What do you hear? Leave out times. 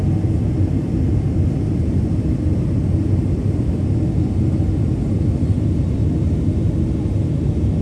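Steady cabin drone of a Boeing 777-300ER climbing after take-off: the low rumble of its GE90 turbofan engines and the rushing airflow, heard inside the cabin.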